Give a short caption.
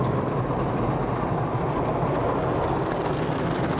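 An automatic car wash heard from inside the car: water spray and spinning cloth brushes beating on the windshield and body make a steady, loud rushing noise with a low rumble.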